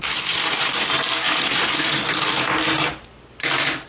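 Cardboard model-kit box being handled and opened, with small plastic parts rattling and clattering inside for about three seconds. A second short clatter comes near the end.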